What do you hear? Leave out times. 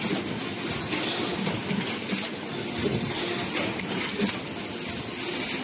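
Automatic three-piece gallon can body production line running: a steady high hiss with an irregular clatter of clicks and metallic knocks from the tooling and conveyors moving tinplate can bodies.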